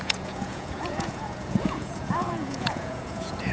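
Hoofbeats of a horse cantering on arena sand, with people talking in the background and a few sharp clicks.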